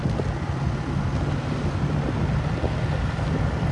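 Steady engine hum with road and wind noise, heard from a vehicle moving along a road.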